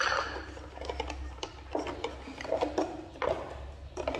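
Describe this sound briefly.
Hands rummaging in a clear plastic jar of grooming tools.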